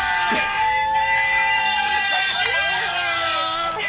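Several people cheering with long, drawn-out calls at different pitches, overlapping; the longest breaks off about two and a half seconds in and further held calls follow.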